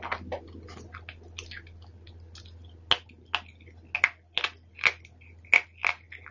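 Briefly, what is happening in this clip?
Close-miked biting and chewing of crisp food.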